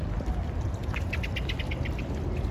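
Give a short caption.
Garden ambience with a steady low rumble and hiss.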